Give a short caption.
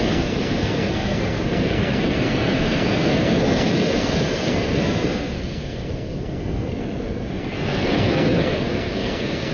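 Ocean surf: waves breaking and washing in.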